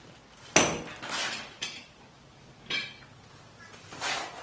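Metal clanks and clinks of tools and new blades against the underside of a zero-turn mower deck as the blades are fitted. A sharp, ringing clank comes about a second in, another ringing clank about three seconds in, and a scrape near the end.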